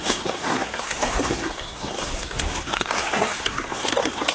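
Hooked trout thrashing at the surface of the stream close to the bank, a run of irregular small splashes and sloshes.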